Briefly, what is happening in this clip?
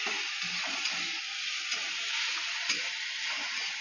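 Chopped potatoes frying in hot oil in a kadai on a gas stove, a steady sizzle.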